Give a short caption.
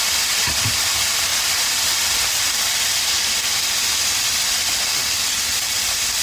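Julienned burdock root and carrot stir-frying in a frying pan: a steady sizzle while chopsticks toss the strips.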